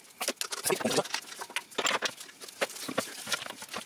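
Irregular sharp clicks and light metal knocks of a socket wrench and extension being fitted and worked on an alternator mounting bolt.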